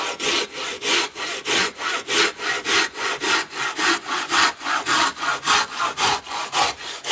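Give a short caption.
Curved pruning saw cutting into a round-wood pole in quick, even back-and-forth strokes.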